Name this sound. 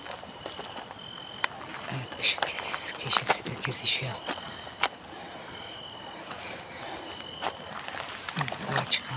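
footsteps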